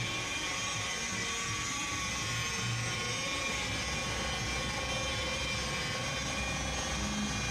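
DeWalt electric rotary polisher running with a wool pad, buffing a plastic headlight lens: a steady motor whine that holds one speed throughout.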